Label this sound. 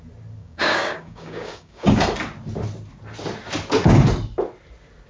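door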